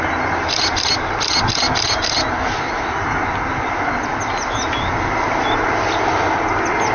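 Steady low outdoor rumble with small birds calling: a quick run of about six rasping notes about half a second in, then short downward-sliding chirps in the middle and again near the end.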